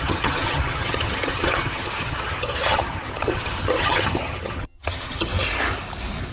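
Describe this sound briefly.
Blue crabs and sliced vegetables sizzling in a steel wok while a metal spatula stirs them, with frequent scrapes and clinks of the spatula against the pan.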